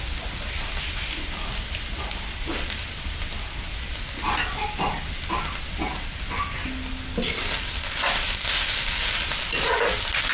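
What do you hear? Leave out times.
Steel spatula stirring and scraping leafy greens with grated coconut in a hot wok.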